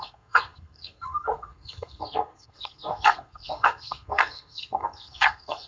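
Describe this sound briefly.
Village chickens clucking around a coop, over a near-constant run of quick, high chirps.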